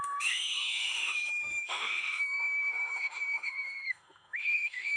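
A long, very high-pitched held scream that breaks off about four seconds in, then a second, shorter scream near the end.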